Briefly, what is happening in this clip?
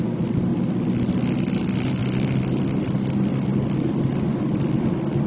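Car engine running steadily at cruising speed with road and tyre noise, heard from inside the moving car's cabin.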